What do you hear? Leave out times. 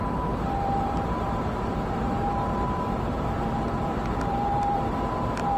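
Steady hum of city road traffic.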